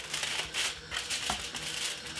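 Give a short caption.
Aluminium foil crinkling and crackling as it is pressed and crimped by hand over the rim of a baking tray, a continuous dense crackle of many small clicks.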